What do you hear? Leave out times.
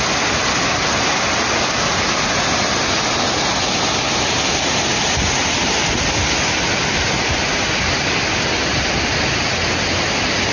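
Waterfall rushing: a steady, even roar of falling water.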